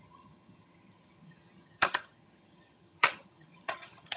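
A few sharp clicks and taps of a spoon knocking against a plastic bucket as it scoops: one about two seconds in, then several in quick succession near the end.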